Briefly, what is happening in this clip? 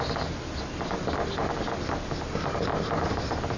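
Marker writing on a whiteboard.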